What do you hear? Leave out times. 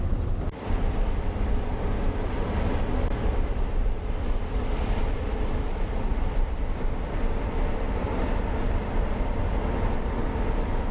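A TNSTC bus's diesel engine running under way with road noise, heard from on board as a steady, loud drone.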